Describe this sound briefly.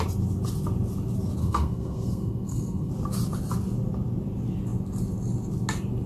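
Scattered light clicks and taps of plastic paint bottles and cups being handled while acrylic paint is added to a pour cup, over a steady low hum.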